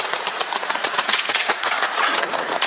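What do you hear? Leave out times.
Skateboard wheels rolling fast over a tiled concrete plaza: a steady rolling noise with many small clicks as the wheels cross the tile joints.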